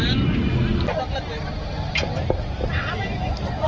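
Voices chattering over a steady low rumble, with a short burst of nearer speech at the start and a few small clicks.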